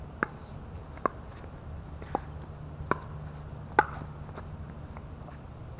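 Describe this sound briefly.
Pickleball paddles hitting the hollow plastic ball in a doubles rally.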